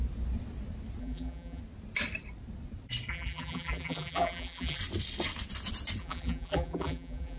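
Fried papri crisps being crumbled by hand and scattered onto a yogurt-covered dish: a dense crackling rustle of breaking crisps for a few seconds, then a short loud rush of noise near the end.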